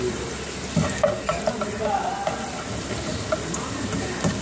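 Minced garlic sizzling in a little oil in a nonstick pan while being browned, stirred with a spatula that knocks and scrapes against the pan several times about a second in and again near the end.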